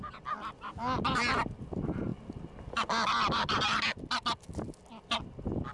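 Domestic geese honking, with two longer runs of honks about half a second in and around two and a half to three and a half seconds in, and shorter honks between.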